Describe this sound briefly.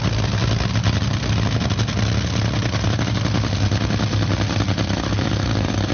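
Nitro-burning Top Fuel dragster engines running steadily at the line.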